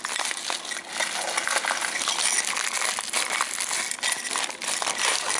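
Plastic bubble-wrap bag crinkling and crackling as it is handled and pulled open by hand.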